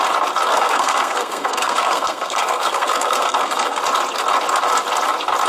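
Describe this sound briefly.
Water trickling out of a drainpipe and splashing onto wet pavement: a steady, dense run of tiny splashes with no deep sound.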